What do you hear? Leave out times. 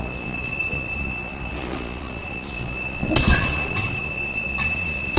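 Boxing gloves striking a heavy bag: a few scattered blows.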